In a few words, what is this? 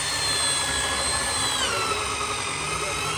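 electric drill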